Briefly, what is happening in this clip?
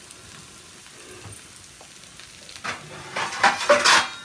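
Dosa batter frying in oil on a cast-iron tawa: soft sizzling with scattered crackles and light spatula touches against the pan.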